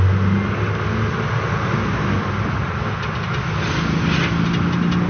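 Car engine running and tyre and road noise, heard from inside the cabin while driving. A low, steady engine hum whose note rises a little about three and a half seconds in.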